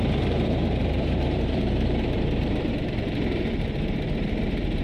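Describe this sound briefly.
Farm tractor engine running steadily, its engine speed stepping up and down several times.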